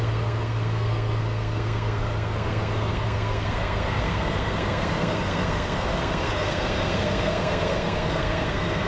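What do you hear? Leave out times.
Motorcycle engine running at a steady, even speed, with wind rushing past.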